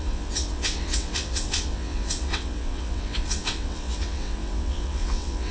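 Sharp clicks and taps from a hand handling a rechargeable LED light bar, about nine in all, most of them in the first half.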